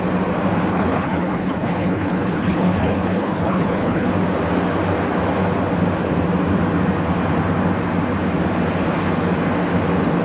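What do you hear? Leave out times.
Antonov An-70's four D-27 propfan engines, each with contra-rotating propellers, running steadily at taxi power. The sound is loud and even, with several low steady tones from the propeller blades.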